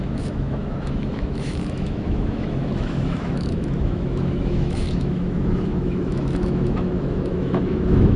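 Boat engine idling with a steady low hum, under wind rumble on the microphone; the rumble grows louder briefly near the end.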